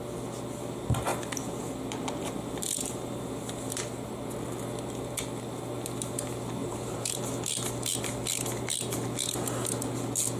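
Screwdriver turning in the screws that hold the float bowl onto a lawn mower carburetor: a few scattered clicks, then a quick run of small ticks, about three a second, through the second half.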